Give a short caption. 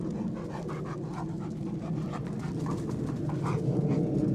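Two dogs, a Leonberger and a Bernese mountain dog, play-fighting.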